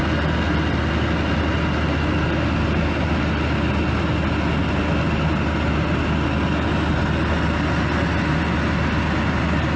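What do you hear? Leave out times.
Steady roar of a Boeing 737's engines and airflow in cruise, heard inside the cabin at a window seat over the wing, with a strong low drone underneath.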